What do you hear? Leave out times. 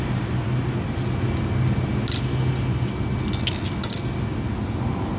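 Light metallic clicks of thin safety-pin steel wires touching as they are turned in the fingers.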